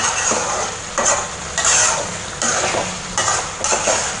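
Thick chicken masala gravy sizzling in an aluminium pot on a high flame while it is stirred, with a short scrape of the stirring utensil against the pot about every three-quarters of a second over a steady frying hiss. The gravy is being cooked down uncovered so that the oil separates.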